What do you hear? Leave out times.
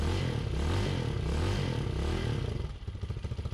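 Single-cylinder four-stroke engine of a 2021 Tao Tao TBR7 dirt bike, freshly started on choke, being revved again and again with the throttle.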